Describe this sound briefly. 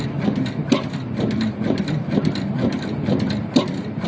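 Gas engine of an oil-well pump jack running with sharp, regular knocks.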